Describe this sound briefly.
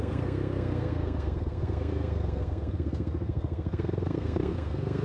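Honda TRX400EX ATV's single-cylinder four-stroke engine running loud and steady while riding, its revs rising and falling with the throttle several times.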